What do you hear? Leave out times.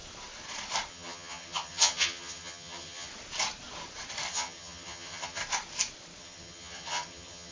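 A hand carving tool taking light shaving cuts in the pine bill of a duck decoy: short, irregular scraping clicks, often in quick clusters of two or three.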